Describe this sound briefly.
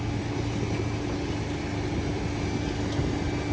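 Tractor running steadily as it pulls a Simba Freeflow seed drill through the field, a constant low hum with a faint steady high whine above it.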